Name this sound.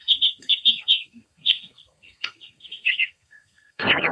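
waxwing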